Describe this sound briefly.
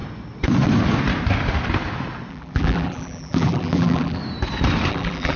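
Japanese aerial firework shells bursting overhead.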